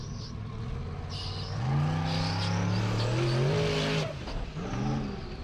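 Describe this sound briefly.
Formula Offroad buggy engine revving hard on a steep dirt hill climb.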